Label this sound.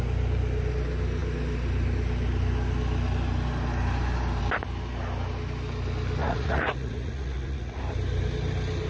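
engine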